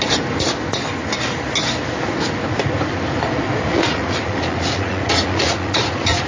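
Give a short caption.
Metal spatula scraping and clinking against a steel wok as minced chicken with holy basil is stir-fried, over a steady sizzle. The clinks come irregularly.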